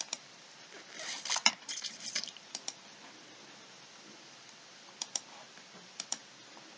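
Computer mouse button clicks, four times in quick press-and-release pairs, with a short run of clicky keyboard or mouse clatter between about a half and two seconds in.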